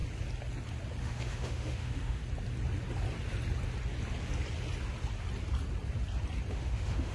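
Steady rush of sea water and wind, with a low rumble of wind on the phone's microphone.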